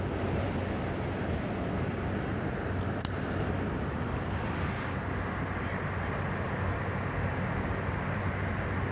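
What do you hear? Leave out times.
Diesel bus engine running steadily at high revs, with wind and tyre noise, heard from inside the driver's cab at highway speed.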